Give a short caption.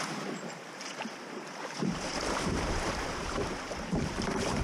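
Rippling river current rushing and splashing against a kayak's hull as it runs a riffle.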